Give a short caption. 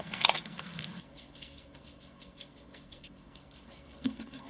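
Food prep in a glass mixing bowl.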